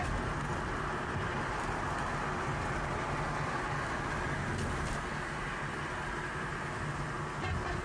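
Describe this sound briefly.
Car driving on city streets, heard from inside the car through a dashcam: a steady rumble of engine and road noise.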